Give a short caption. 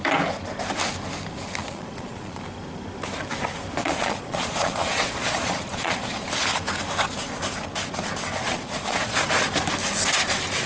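Nylon gear-roll pouch being handled and turned over: fabric and webbing rustling and crinkling in irregular bursts.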